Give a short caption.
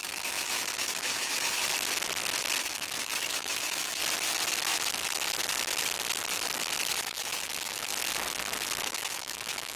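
Motorcycle engine running at a steady cruise under loud wind and road rush, the pitch drifting gently up and down. The sound is harsh, recorded a little too loud on the on-board camera.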